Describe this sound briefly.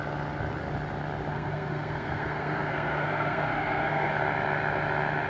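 Paramotor engine and propeller droning as the paramotor flies past.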